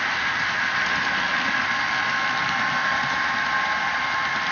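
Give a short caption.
N scale model freight train with a DCC sound-equipped diesel locomotive running past: a steady tinny hiss with a faint steady whine.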